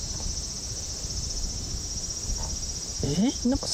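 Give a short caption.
Steady high-pitched chorus of summer insects.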